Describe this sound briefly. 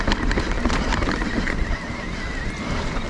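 Electric mountain bike riding a wet trail at speed: tyre noise and wind rush on the microphone, scattered knocks and rattles from the bike over rough ground, and a thin steady whine throughout.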